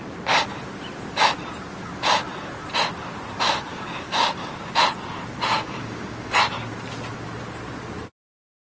001 - Dog Running Up and Past, Panting
Field-Recording, Panting